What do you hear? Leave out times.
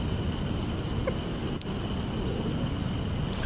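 Collared doves, a California quail and sparrows feeding on seed spread on asphalt: scattered light ticks of pecking over a steady low outdoor rumble.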